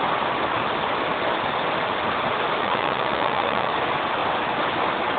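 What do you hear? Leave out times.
Steady, even whir of server equipment fans in a server room.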